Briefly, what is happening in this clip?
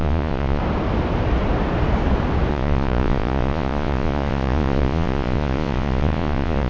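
Steady rush of Pacific surf breaking and washing up a wide sandy beach, mixed with wind on the microphone.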